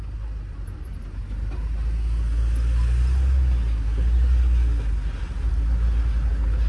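Truck engine and road rumble heard inside the moving cab: a loud, steady low rumble that grows louder about two and a half seconds in.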